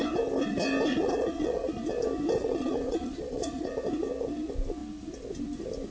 Having a 1 1/2" hard plastic Bocce ball (a wonderful Italian yard game) nearby, I thought I'd try tossing it into the bowl, held in the air horizontally by 3 wires, recording it's rolling around. This worked quite well.
When I come up with a better securing for the bowl in the air, I'll try it again with a greater throwing force as well hopefully with some marbles.